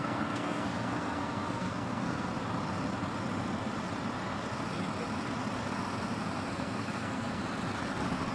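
Steady road and engine noise of a car driving along.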